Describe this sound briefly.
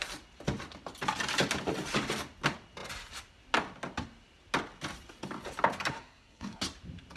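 Irregular knocks, scrapes and rustling as accessories are handled in a styrofoam-lined cardboard box.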